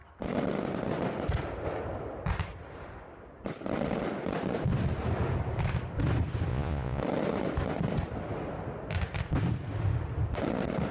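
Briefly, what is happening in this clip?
Fireworks display: aerial shells bursting one after another in quick, near-continuous succession.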